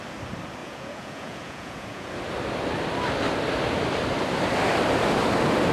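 Ocean surf washing in, rising about two seconds in to a louder rush of breaking water.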